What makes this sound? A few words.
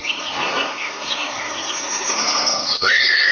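animal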